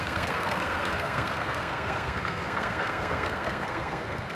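Large-scale model steam train, a locomotive hauling coaches, running past close by on the track: a steady rumble of wheels on the rails with faint ticking.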